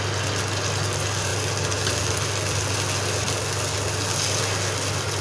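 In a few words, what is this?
frying batter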